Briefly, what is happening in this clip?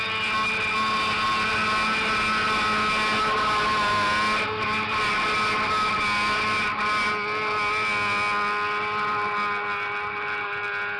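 A 2002 Ski-Doo MXZ-X snowmobile's two-stroke engine running at high revs while the sled skims across open water.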